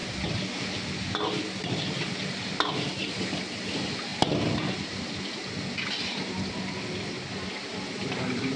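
Steady sizzle of chicken, onion and capsicum stir-frying in a wok, alongside chicken lollipops deep-frying in oil. A metal ladle stirs and knocks against the wok about four times in the first half.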